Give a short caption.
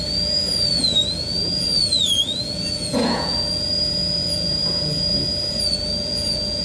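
High-speed air-turbine dental handpiece with a round diamond bur, spinning up to a high whine.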